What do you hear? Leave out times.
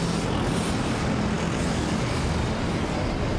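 Steady, loud rumble of road traffic with a low engine hum, continuous and unbroken.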